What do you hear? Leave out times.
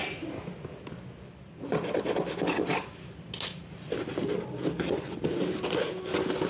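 A blade scraping and slicing along packing tape on a cardboard box, a run of short scratchy clicks.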